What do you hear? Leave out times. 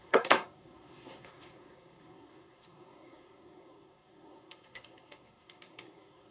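Light clicks and taps of a soldering iron and long-nose pliers against a circuit board while ESC wires are soldered onto a quadcopter's power distribution board.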